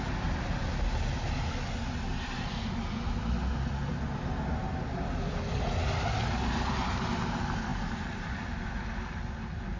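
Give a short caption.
Traffic on a wet road: cars pass with tyres hissing on the wet asphalt over a steady low rumble.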